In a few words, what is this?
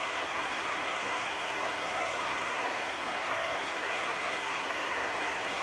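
log loader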